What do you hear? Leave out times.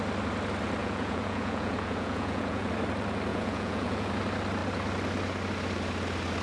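Radial engines of vintage light aircraft running at taxi power with their propellers turning.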